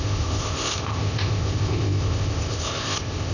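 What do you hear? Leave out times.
A drawing tool scratching short strokes across a porcelain surface, faint and irregular, over a steady low hum.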